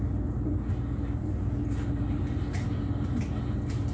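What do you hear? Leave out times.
Tattoo machine running with a steady low buzz, with scattered clicks and knocks from tools and supplies being handled.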